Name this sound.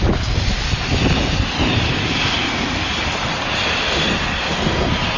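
wind noise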